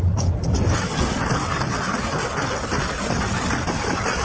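Double-shaft shredder running, with a steady low motor hum, then from about a second in a dense grinding and crunching as its cutter discs chew through a steel bicycle.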